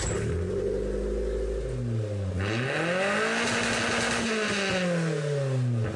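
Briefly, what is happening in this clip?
Mitsubishi Mirage 1.5 L 4G15 four-cylinder engine running through its original exhaust. It runs steadily.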